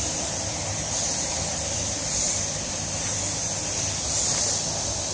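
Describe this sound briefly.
Gravity-feed paint spray gun hissing as compressed air sprays paint.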